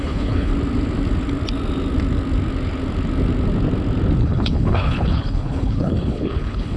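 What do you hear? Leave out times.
Bicycle riding along a paved trail: a steady rumble of wind buffeting the microphone and tyres rolling on asphalt.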